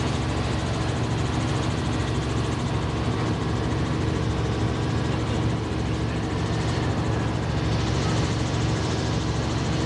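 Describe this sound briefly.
Helicopter in flight heard from inside the cabin: a loud, steady engine and rotor drone with a low hum.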